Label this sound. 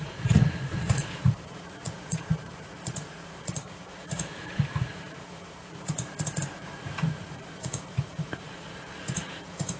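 computer mouse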